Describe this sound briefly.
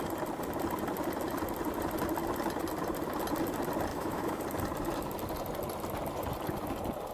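Homemade engine rig running with its flywheel spinning fast: a loud, steady, rapid mechanical clatter that holds even throughout.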